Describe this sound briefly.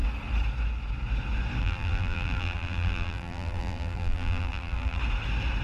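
Motorcycle engine idling faintly while stopped.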